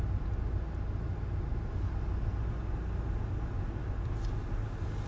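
A BMW car moving slowly, heard from inside the cabin: a steady low rumble of engine and tyre noise.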